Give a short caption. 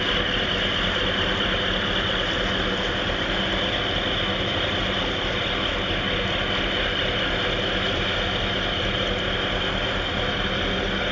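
Ship diesel engines of a harbour tug and container ship running steadily.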